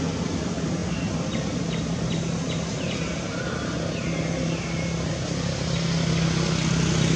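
Steady outdoor background noise with a low motor vehicle engine hum that grows louder toward the end. A few short, high chirps come between about one and four seconds in.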